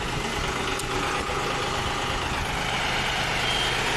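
Diesel engine idling steadily, an even low hum.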